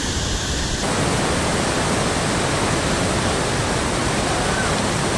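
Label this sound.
rapids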